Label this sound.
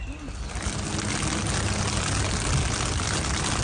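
rain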